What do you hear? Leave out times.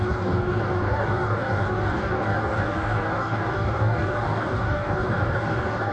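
Benelli Leoncino 250's single-cylinder engine running steadily at cruising speed, heard from the handlebars with road and wind noise.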